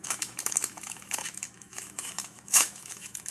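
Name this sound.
foil wrapper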